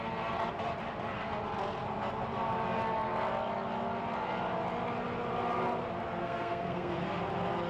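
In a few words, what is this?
race car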